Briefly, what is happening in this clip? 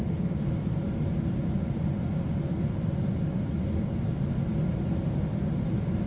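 Steady low-pitched engine and airflow noise inside the cabin of a Boeing 777 beside its wing engine during the descent approach, with faint steady hum tones and no change in thrust.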